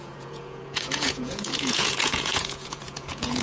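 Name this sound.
card wrapper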